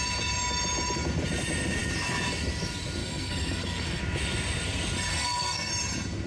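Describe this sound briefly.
Freight cars of a mixed freight train, mostly tank cars and covered hoppers, rolling past: a steady heavy rumble of steel wheels on the rails, with high-pitched wheel squeal.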